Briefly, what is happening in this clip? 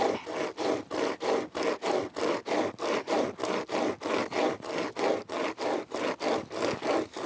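Nordic Pocket Saw, a hand-pulled pocket chainsaw of steel cutter links, sawing through a log of sugar maple in a quick, even rhythm of rasping strokes.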